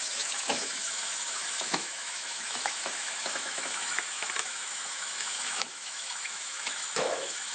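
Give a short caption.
Water running steadily from a hose into the wash tub of a Panda B45 twin-tub portable washing machine, filling it over a load of clothes.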